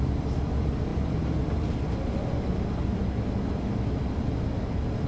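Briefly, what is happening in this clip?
Caterpillar C13 diesel engine of a 2009 NABI 40-SFW transit bus, heard from the rear seat inside the bus, running steadily with a deep rumble.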